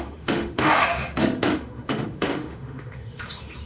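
Metal ladle stirring and scraping against the bottom of a metal pan of milk: a run of quick rasping strokes, weaker in the last second or so.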